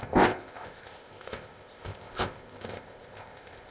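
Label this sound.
packing tape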